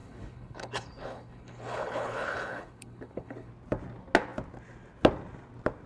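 Chef's knife slicing cooked chicken tenderloins on a plastic cutting board. Light taps and scrapes come and go, with a brief scraping noise about two seconds in and two sharper knocks of the blade on the board near the end.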